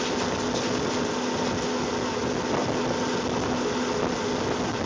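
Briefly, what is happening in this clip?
Oil rig floor machinery running loudly and steadily.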